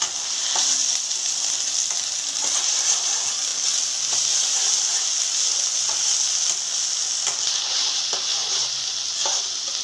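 Shallots and ginger-garlic paste sizzling steadily in hot oil in a kadai while being stirred with a spatula, which scrapes the pan a few times. They are sautéing to cook off the raw smell of the ginger-garlic paste.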